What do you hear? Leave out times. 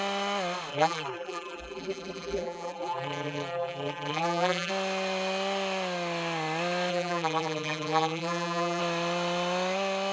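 Stihl chainsaw cutting into a large oak trunk, the engine running at high revs with its pitch wavering under load.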